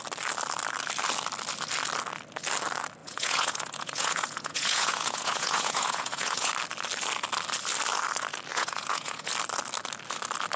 IJmuiden, Nederlands - Walking on shells
Walking on shells. It's an accumulation of Solen. It's the particularity of the Zuid-Holland beaches.